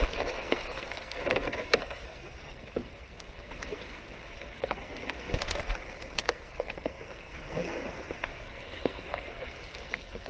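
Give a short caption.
Shallow water splashing and sloshing in irregular bursts as a wet set net is hauled through it by hand into a plastic basket.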